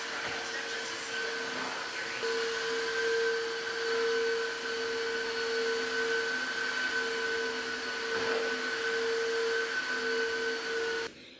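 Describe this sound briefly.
Tineco cordless wet-dry floor washer running as it mops a hard floor: a steady motor hum with a whine over the rush of its suction.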